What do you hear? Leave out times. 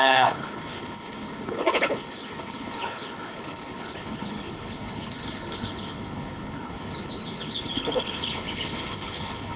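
Skudde sheep bleating.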